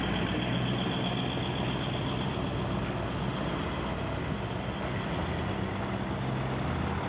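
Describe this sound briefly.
Heavy truck diesel engines running as trucks drive slowly past.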